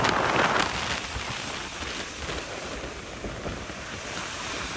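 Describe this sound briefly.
Rough sea waves breaking and foaming over a rocky shore.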